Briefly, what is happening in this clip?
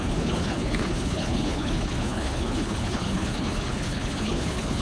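Aquarium aeration: a steady low rush of air bubbling up from air stones through the tank water, with a few faint pops now and then.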